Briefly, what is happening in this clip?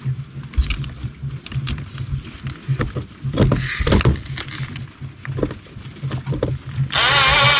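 Scattered clicks and knocks of handling.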